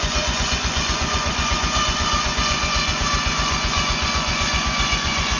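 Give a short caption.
A band sawmill running and ripping a sengon log: a steady low pulsing from the machine's drive, with a high whine from the blade in the cut that sinks slightly as it works through the wood.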